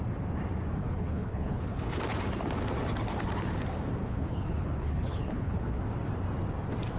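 Outdoor ambience with birds: a steady low rumble, a brief flurry of rustling about one and a half seconds in, and a few short high chirps near the middle.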